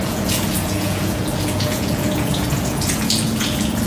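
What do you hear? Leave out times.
Water dripping in many irregular, close-spaced drops over a low steady rumble.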